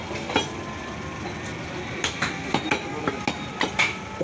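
Butcher's cleaver chopping raw beef on a wooden log chopping block: a series of sharp, irregular chops. There is one early stroke, then the chops come quickly one after another from about two seconds in.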